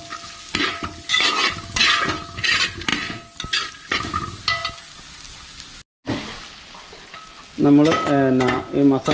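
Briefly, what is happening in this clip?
A metal spatula stirring and scraping frying vegetables in a large aluminium pot, a dense run of scrapes and clicks over sizzling.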